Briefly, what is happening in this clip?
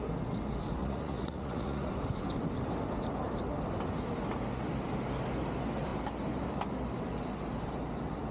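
Busy city-street traffic: a steady rumble of passing cars, vans, taxis and buses.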